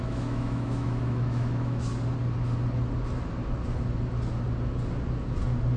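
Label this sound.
vehicle engine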